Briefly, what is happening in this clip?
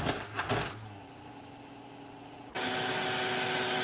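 Countertop blender motor running on a thick frozen-fruit smoothie.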